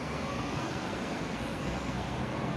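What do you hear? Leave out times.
City street traffic at an intersection: cars driving past in a steady, continuous wash of engine and tyre noise.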